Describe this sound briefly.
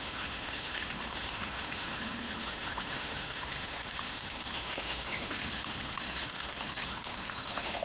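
A thin jet of water from the base of a hot tub splashing and trickling steadily onto wet stone paving slabs.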